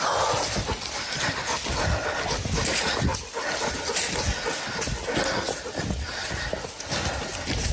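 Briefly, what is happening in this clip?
Footsteps of a person and a leashed dog walking on a dry dirt trail covered in pine needles and leaf litter, with the dog panting in the heat.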